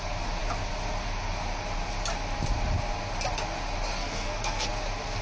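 Street-food stall ambience: a steady hum with several sharp metallic clicks scattered through, from a steel spoon against steel pots and trays as kachoris are topped with chutney.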